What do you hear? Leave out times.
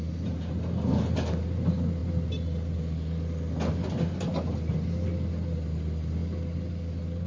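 Steady diesel engine drone of a Komatsu PC210 hydraulic excavator loading a dump truck.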